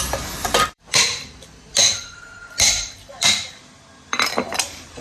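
A meat cleaver chopping through a fish on a thick wooden chopping block: four sharp chops less than a second apart, each with a brief ring. A few lighter knocks follow near the end.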